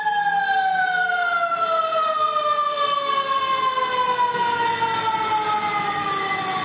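Fire truck siren in one long wail that slides slowly and steadily down in pitch.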